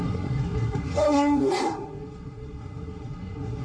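Class 52 'Western' diesel-hydraulic locomotive's two-tone horn sounding one short blast of two notes, heard from inside the cab, about a second in, over the steady drone of the running locomotive. The locomotive's drone is a little quieter after the horn.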